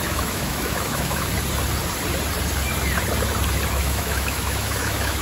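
Small stream running steadily over stones in a stone-lined channel, an even rushing of water.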